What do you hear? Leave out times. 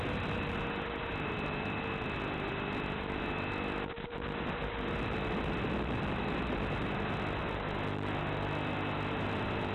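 Brushless motors and propellers of a ZMR-250 FPV quadcopter buzzing, picked up lo-fi through the onboard camera's audio over the analog video link. The pitch wavers up and down with throttle, a steady high whine sits over it, and the sound briefly drops out a little past the three-quarter mark.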